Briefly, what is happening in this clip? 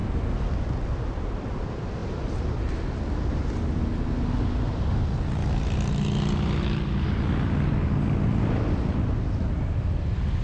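Airflow rushing over a jumper's helmet-mounted camera microphone during the descent, a steady loud wind rumble.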